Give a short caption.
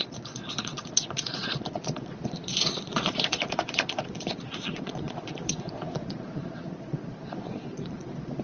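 A person chewing and eating close to the microphone, with scattered crunches and small clicks.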